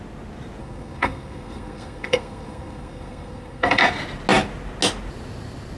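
Short wooden and hard knocks and taps from a wooden chopping board and spatula against a frying pan as sliced mushrooms are scraped into it. There is one knock about a second in and a couple of light taps around two seconds. A louder cluster of clatter comes at about four seconds, followed by two sharp knocks.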